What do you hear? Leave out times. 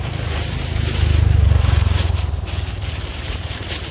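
A motor vehicle passing.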